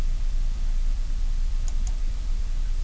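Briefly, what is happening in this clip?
Computer mouse clicking at scattered moments, some clicks in quick pairs or threes, over a steady low hum.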